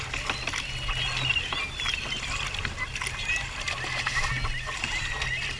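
Kayak being paddled: the paddle blades dip and splash in irregular strokes over a steady low rumble, with many faint high chirps in the background.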